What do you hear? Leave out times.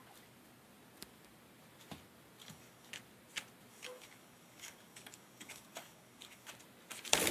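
Paws and claws of a litter of three-and-a-half-week-old boxer puppies scuffling and padding on a quilted pad over a plastic tarp: scattered light clicks and scrapes.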